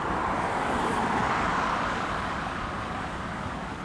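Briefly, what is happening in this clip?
Freight train cars rolling by steadily.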